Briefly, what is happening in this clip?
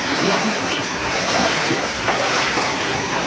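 Floodwater sloshing and splashing around feet wading through ankle-deep water indoors, a steady watery noise with occasional small splashes.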